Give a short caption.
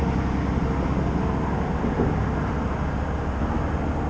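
A boat motor running steadily as the bass boat moves.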